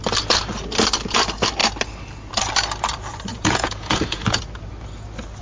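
Irregular light clicks and knocks of modular beehive kit parts being handled and set down.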